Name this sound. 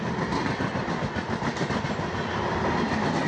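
train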